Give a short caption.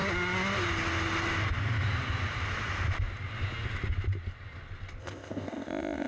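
Dirt bike engine revving hard as it is ridden around a motocross track, its pitch climbing again and again through the gears, with wind rushing over the bike-mounted microphone.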